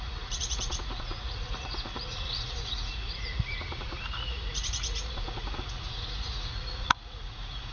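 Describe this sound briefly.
Small songbirds chirping and warbling.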